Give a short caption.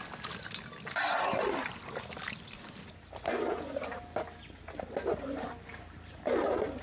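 A long wooden paddle stirring a large pot of thick mutton curry, giving wet, sloshing scrapes in irregular surges.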